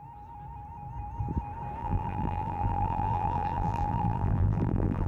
Sound effects > Other mechanisms, engines, machines
Alarm sounding as lock in floating harbour opens from further away and alarm stops.